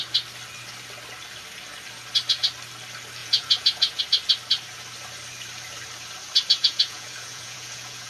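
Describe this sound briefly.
House wren calling.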